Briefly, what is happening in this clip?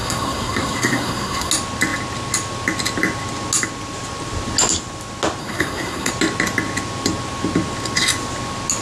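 Light, irregular metallic clicks and taps of steel tweezers picking up small screws and setting them down on a metal camera body.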